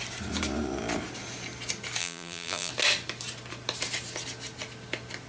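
Small items and a small cardboard box handled and set down on a cloth-covered table: one sharp tap about two and a half seconds in, with a few light ticks around it, and a brief low murmur near the start.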